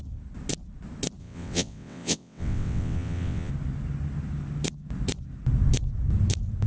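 Shots from a .177 sub-12 ft/lb Air Arms S510 air rifle firing slugs into a paper target: sharp snaps about half a second apart, five in a row, a pause, then about five more. A low wind rumble runs underneath.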